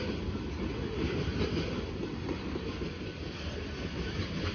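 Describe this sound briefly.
Freight train rolling past at close range: a loud, steady low rolling noise of cars and wheels on the rails, with no horn.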